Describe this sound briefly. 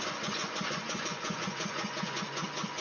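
Small Firman stationary engine running steadily, driving a rice thresher's spinning drum and winnowing fan through belts.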